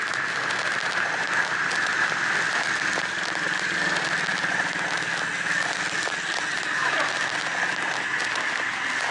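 Plastic squeegee card scraping over a laminated vinyl sticker as it is pressed down, giving many irregular crackling clicks over a steady hiss.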